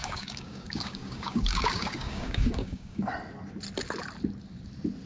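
A small hooked bass splashing at the surface beside a boat's hull as it is brought in and lifted from the water, with irregular splashes and sloshing and some knocks and rustling of handling.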